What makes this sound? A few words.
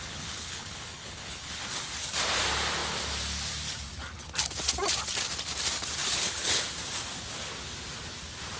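leaves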